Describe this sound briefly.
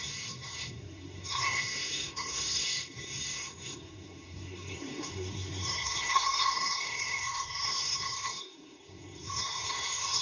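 Bench grinder wheel grinding the steel of an old file being shaped into a dagger blade: a loud, high screeching grind in repeated passes. It breaks off briefly several times as the steel is lifted off the wheel.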